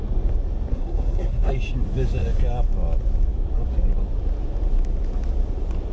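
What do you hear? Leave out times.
Car cabin noise while driving slowly: a steady low rumble of engine and tyres.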